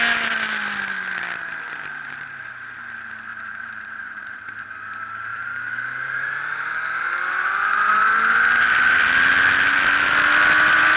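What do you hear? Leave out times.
Sport motorcycle engine heard onboard over a steady wind rush.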